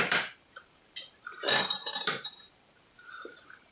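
Close-up eating sounds from someone eating crab: a few sharp wet smacks just after the start, then a longer noisy suck around the middle as crab meat is pulled into the mouth.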